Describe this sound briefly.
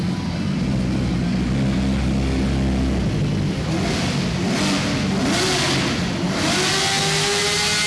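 Sport motorcycle engines running at a steady idle.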